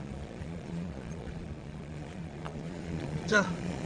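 A boat engine drones steadily and low in the distance over wind and the wash of the sea. A single short spoken word comes near the end.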